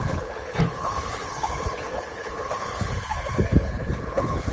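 Electric spit motor of a charcoal souvla rotisserie running with a steady whine, over a low rumble as the skewers turn above the coals.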